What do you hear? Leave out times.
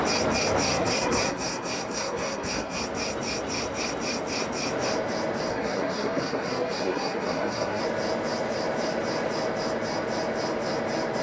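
Metal lathe turning a large steel shaft, the cutting tool taking chips, with a fast, even pulsing and a steady hum.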